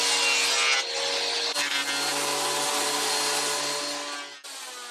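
Scheppach HMS 850 benchtop jointer planer with its 1250 W motor running, a pine board being fed over the spinning cutterhead: a steady motor whine under dense cutting noise. Near the end the cutting noise stops and the machine runs on more quietly.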